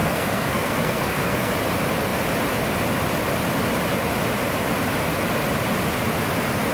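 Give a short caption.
Waterfall plunging over rock ledges into a pool: a steady, unbroken rush of falling water.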